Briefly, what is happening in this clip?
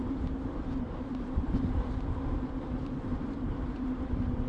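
Bicycle rolling along pavement: a steady rumble of tyres and small knocks and rattles from the bike.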